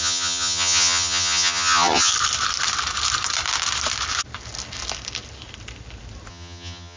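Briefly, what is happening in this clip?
Hands squishing and stretching slime topped with polymer clay sprinkles.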